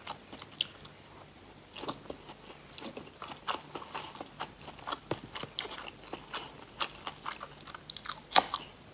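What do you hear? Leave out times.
Close-miked ASMR chewing of a dumpling.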